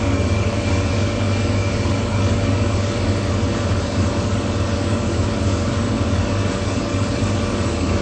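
Road train truck driving on a dirt road: a steady low engine drone with even rushing wind and road noise, and no impacts.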